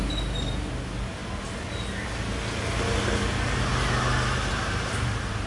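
A steady low rumble of background noise.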